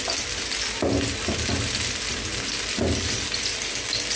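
Masala-coated fish pieces sizzling as they shallow-fry in oil in a pan, with a steady crackle. Two dull knocks come about two seconds apart.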